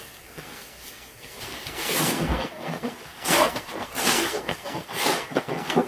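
Wet sponge squeezed and worked by a gloved hand in thick cleaner suds in a plastic tub: a run of several wet squishes, starting about one and a half seconds in and dying away near the end.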